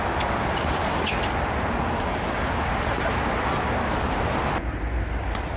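A few sharp tennis ball strikes off a racket, spaced a second or more apart, over a steady rushing noise that drops away about four and a half seconds in.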